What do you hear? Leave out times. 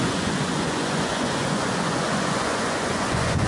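Ocean surf breaking and washing up a sand beach, a steady wash of noise.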